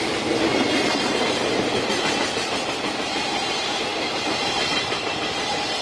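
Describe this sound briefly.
Container freight train passing close by: steady loud rush of wheels on rail.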